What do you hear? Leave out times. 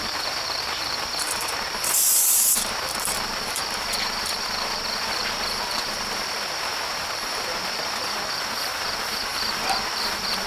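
Crickets trilling steadily.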